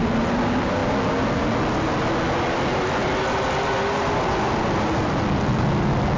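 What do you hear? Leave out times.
In-car sound of a late model stock car's V8 engine running steadily at a low, even pitch.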